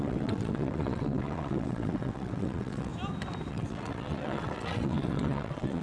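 Football players shouting and calling to each other during play, over a steady low rumble, with a few sharp knocks of the ball being kicked.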